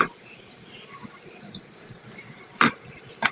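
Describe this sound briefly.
A paintbrush stirring thick paint in a glass jar: a rapid, dense clatter of taps against the glass in three stretches.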